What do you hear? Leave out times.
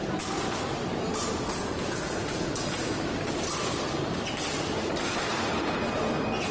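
Fencers' footwork on the piste and épée blades meeting: a busy run of sharp knocks, taps and thuds in a large, echoing hall, over a steady hall murmur.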